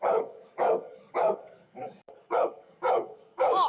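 A dog barking over and over at a steady pace, about two barks a second.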